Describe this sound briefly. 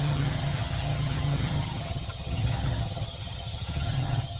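Honda CRF150L single-cylinder four-stroke dirt bike engine running under way, revving up and easing off again and again over the rough going.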